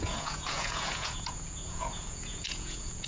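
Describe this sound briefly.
Crickets chirring in a steady, high, even tone, with a few sharp snaps and some rustling.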